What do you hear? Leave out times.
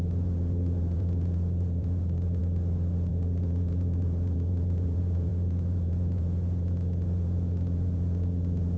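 Steady drone of a Mooney M20C's four-cylinder Lycoming engine and propeller, heard inside the cabin in level cruise: an even, low hum that does not change.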